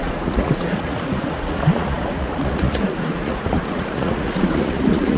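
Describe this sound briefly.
Steady rush of fast-flowing river water around a kayak, with wind on the microphone.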